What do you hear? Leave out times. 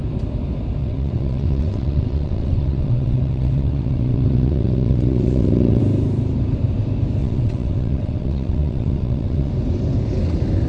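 Steady low road and engine rumble heard inside the cabin of a Mercedes-Benz E320 (W210) driving through city traffic.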